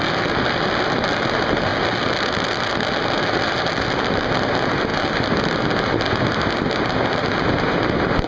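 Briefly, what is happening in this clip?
Dense, continuous crackle of many firecrackers and fireworks going off at once, with an occasional sharper bang.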